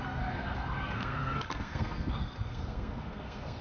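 A faint siren wailing, its pitch sliding slowly up and down, that cuts out a little under two seconds in, over a steady low rumble.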